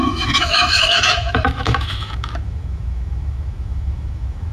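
Wire whisk beating a thin liquid dressing in a wooden bowl: fast, continuous scraping strokes, with two sharp knocks shortly before the whisking stops about halfway through.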